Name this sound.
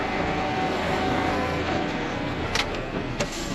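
tractor engine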